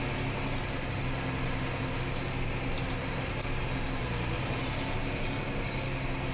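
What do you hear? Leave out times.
John Deere 8210 tractor's six-cylinder diesel engine running steadily under way, heard from inside the cab.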